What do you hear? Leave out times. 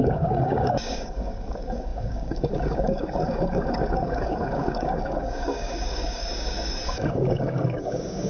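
Underwater sound picked up by a diver's action camera.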